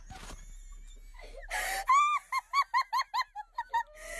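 A short, sharp breathy sound, then a quick run of about nine high-pitched, wheezy laughs.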